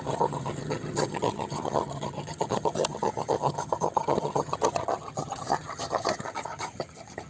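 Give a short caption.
A dog panting hard.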